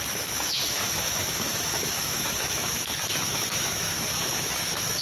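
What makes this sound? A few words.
machete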